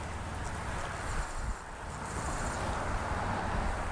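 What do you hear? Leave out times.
Steady rushing noise of road traffic passing on the bridge, mixed with wind buffeting the microphone.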